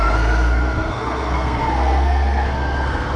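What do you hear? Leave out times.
Emergency vehicle siren wailing.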